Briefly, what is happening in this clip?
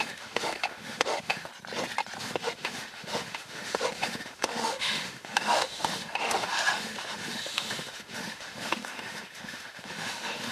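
A metal ladle stirs maize-flour porridge in a blackened iron pot over a wood fire, giving a rhythmic scraping and sloshing.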